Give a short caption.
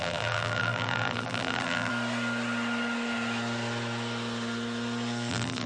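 Backpack leaf blower running steadily, clearing loose mulch off an asphalt driveway.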